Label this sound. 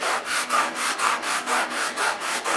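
sanding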